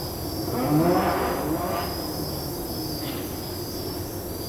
Meramec Greenway Trail, Kirkwood, Missouri, USA - Parking Lot Racing
Evening recording of what sounds like auto racing in a parking lot on the other side of the Meramec River captured at the river bank just off the Meramec Greenway Trail.
Missouri, United States of America, 16 September 2020, ~19:00